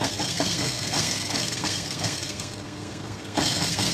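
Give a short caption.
JACK industrial sewing machine stitching lace trim onto fabric in short runs.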